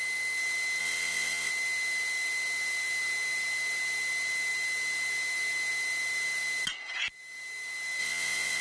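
Cessna Skyhawk's engine idling with the propeller turning, heard as a steady rushing noise with a constant high-pitched whine over it, as picked up through the cockpit headset audio. About six and a half seconds in there are two clicks and a brief drop in the noise before it builds back up.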